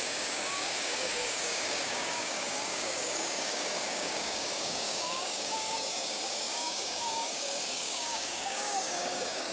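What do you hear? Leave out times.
Several ground firework fountains hissing steadily as they spray sparks.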